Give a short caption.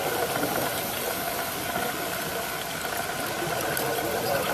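Underwater sound of scuba breathing.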